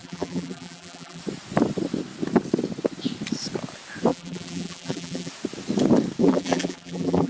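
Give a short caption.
Handling noise from an airsoft SCAR-H rifle and its padded soft gun case: scattered sharp plastic clicks and knocks.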